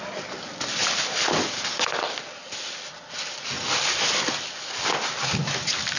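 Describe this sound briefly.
Packing a plastic lunch box into a foil-lined insulated lunch bag: the bag's lining and fabric rustle and crinkle, with a number of sharp plastic clicks and taps in between.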